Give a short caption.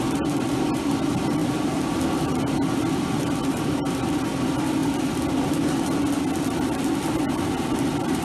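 Commercial gas wok range and kitchen equipment running with a steady, loud rush while stir-fry sizzles and steams in a large wok.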